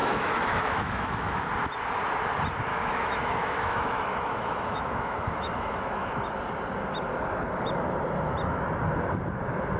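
Distant jet roar of an Airbus A319-111's CFM56 engines as the airliner rolls out after touchdown, loudest at the start and easing off as it slows.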